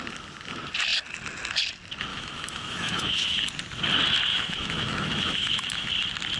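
Snowboard sliding fast through fresh powder snow: a steady rushing hiss of snow under the board that grows louder and brighter about halfway through, with wind rumbling on the microphone.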